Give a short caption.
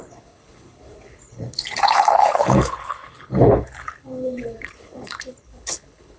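Water splashing in a few short bursts, with faint voices in between.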